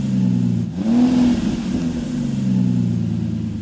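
Car engine revving up about a second in, then running steadily.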